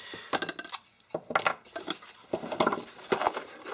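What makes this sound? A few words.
tool case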